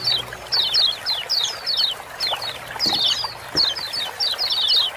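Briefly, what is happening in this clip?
Kecial kuning (yellow white-eyes) giving fast, busy ciak-ciak chatter: a dense run of quick, downward-slurred chirps over a steady trickle of running water.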